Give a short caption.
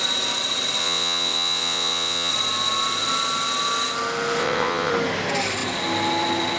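CNC lathe spindle and its cut into a metal bar under constant surface speed: a steady high whine with a motor tone that slowly rises in pitch through each pass as the spindle speeds up.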